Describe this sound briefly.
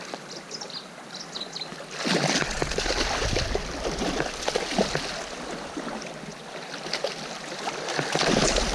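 Hooked trout splashing and thrashing at the water's surface as it is played and drawn into a landing net, over the steady run of a shallow stream.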